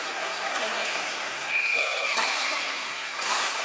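Badminton doubles rally in a sports hall: sharp racket strikes on the shuttlecock and shoes squeaking on the court floor, with a longer squeak about two seconds in, over background voices.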